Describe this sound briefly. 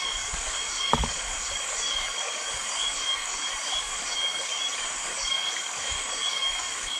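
Steady, high-pitched chorus of insects in subtropical forest.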